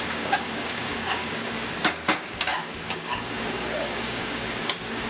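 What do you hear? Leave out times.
Rice noodles and Chinese broccoli sizzling steadily in a hot frying pan as they are stir-fried.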